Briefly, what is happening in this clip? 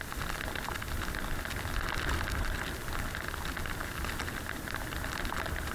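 Snowboard sliding and carving down a groomed piste, the board scraping over the snow in a steady crackly hiss full of small clicks, over a low rumble.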